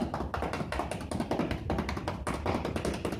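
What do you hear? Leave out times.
Chest percussion: cupped, gloved hands clapping rapidly and rhythmically on the side of a patient's chest to loosen lung secretions.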